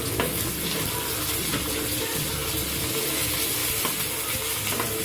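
Chopped tomatoes, onions and garlic sizzling in hot oil in a nonstick frying pan as they are stirred, with a few light clicks of the utensil against the pan.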